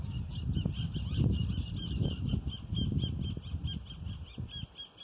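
White-throated seedeaters at their nest chirping in a rapid, even series of short high notes, about five or six a second, starting about half a second in and stopping near the end, over a louder low rumble.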